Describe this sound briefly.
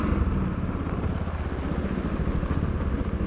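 Motorcycle on the move, with heavy wind noise on the microphone.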